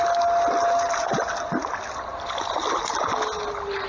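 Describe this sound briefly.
A hooked brown trout splashing and thrashing in shallow stream water as it is played in and led into a landing net, with a string of short splashes.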